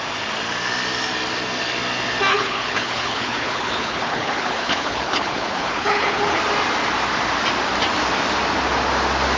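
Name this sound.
fire engine siren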